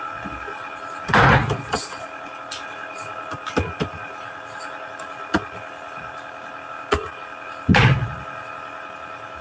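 Irregular computer keyboard keystrokes, a few light clicks and two heavier thumps, over a steady electrical hum from the recording setup.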